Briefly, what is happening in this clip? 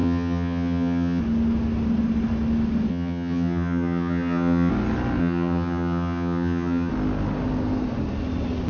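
ATV engine running while riding a trail, loud and steady, its pitch rising and falling several times as the throttle opens and closes.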